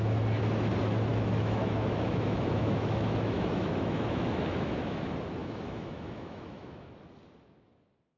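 An even rushing wash of noise like surf on a shore, with no tune in it. It fades out over several seconds to silence about eight seconds in.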